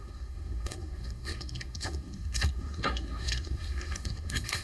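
Adhesive tape being pressed onto and trimmed along a phone's frame by hand: scattered small clicks and crinkles, with two sharper clicks about two and a half and four seconds in.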